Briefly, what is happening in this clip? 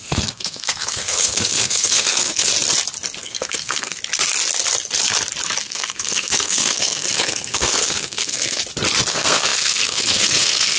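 Plastic shrink-wrap being torn open and peeled off a DVD case, crinkling and crackling.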